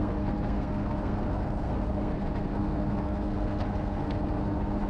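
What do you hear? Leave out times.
Steady in-flight drone of an MTO Sport open-cockpit gyrocopter: its engine and pusher propeller running at an even cruise setting, with wind rushing over the open cockpit.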